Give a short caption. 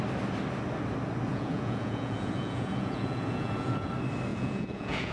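New York City Subway R142 train running along elevated steel track: steady wheel-and-rail noise with clacking over the rail joints.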